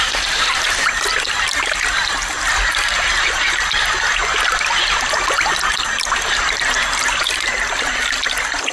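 Shallow river water trickling and lapping with many small splashes, stirred up by a green anaconda moving through it.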